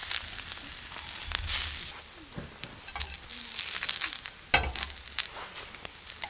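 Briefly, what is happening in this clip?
Sausages sizzling in a hot black frying pan over a wood fire.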